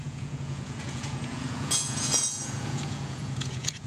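A steady low mechanical hum, like a motor running in the workshop, with a sharp metallic clink about two seconds in and a few light ticks near the end.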